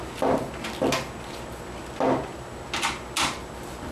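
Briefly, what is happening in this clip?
Screwdriver tightening the mounting screws of a 120 mm case fan on a PC case's front panel: irregular clicks and clunks of the tool and screws against the case.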